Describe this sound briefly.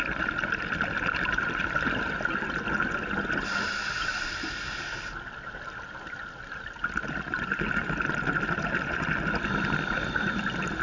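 Underwater sound of scuba diving.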